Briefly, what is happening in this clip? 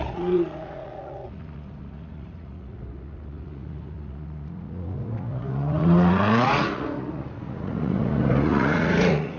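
Loud performance-car engines and exhausts revving hard as cars accelerate away, in three surges with the engine note climbing, an engine idling between them.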